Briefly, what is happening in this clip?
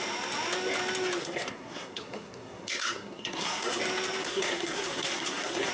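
Industrial sewing machine stitching through thick, lined leather, the motor running with a steady hum.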